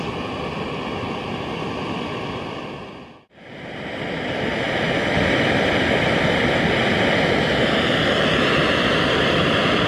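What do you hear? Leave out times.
MSR PocketRocket 2 gas canister stove burning under a pot of water, a steady rushing hiss from the flame, running below full flame.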